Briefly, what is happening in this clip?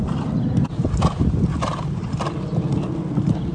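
Hoofbeats of a horse cantering over show jumps on a sand arena: dull thuds with a few sharper knocks among them.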